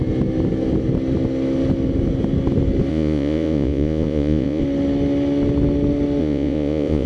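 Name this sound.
motorcycle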